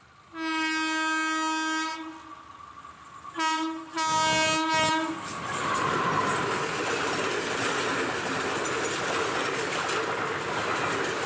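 Passenger train horn blown three times: one long blast of about two seconds, a short toot, then a blast of about a second. Then the train passes close by at speed, its wheels clattering steadily over the rails.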